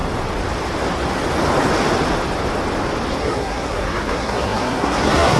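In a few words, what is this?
sea waves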